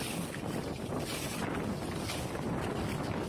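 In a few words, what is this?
water splashing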